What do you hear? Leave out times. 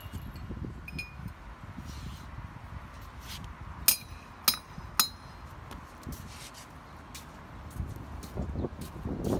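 Steel core barrel parts clinking and knocking as they are handled and set against each other and a metal tray.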